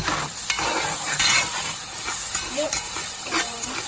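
Tomato paste frying in hot oil, sizzling steadily, while a spatula stirs it round a metal pot with several short scraping strokes. It is being fried down until the oil separates out.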